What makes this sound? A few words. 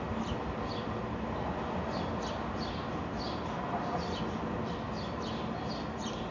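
bird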